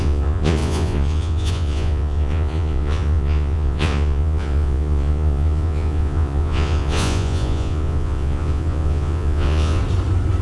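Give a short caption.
Steady low vehicle rumble of something in motion, with a few short clicks and rattles over it.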